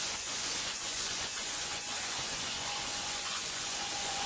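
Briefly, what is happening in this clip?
Cordless Ryobi drill spinning a wire brush against rusty cast-iron grill grates: a steady, harsh scouring hiss as the brush strips rust loosened by a vinegar soak.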